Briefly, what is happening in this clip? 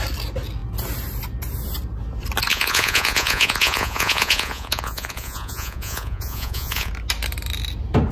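Aerosol spray can of purple Metalcast paint.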